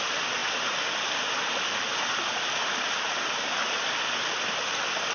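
Water pouring over stone waterfalls and a spa spillway into a swimming pool: a steady, even splashing.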